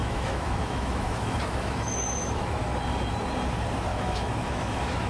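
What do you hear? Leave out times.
Passenger train running over the rails, heard from aboard: a steady rumble of wheels on track.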